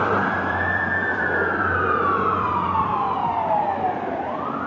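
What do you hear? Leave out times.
Fire engine sirens.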